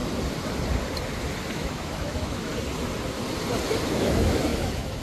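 Surf washing onto a sandy beach, with wind buffeting the microphone; it swells louder about four seconds in.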